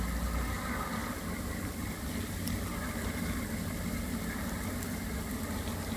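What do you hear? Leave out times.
Steady low drone of the plough dredger's diesel engine as it tows through the channel, heard across open water.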